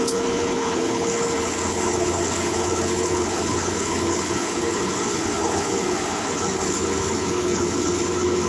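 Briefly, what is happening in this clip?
Tower crane's drive motors humming steadily, heard from inside the operator's cab while the concrete bucket is lowered.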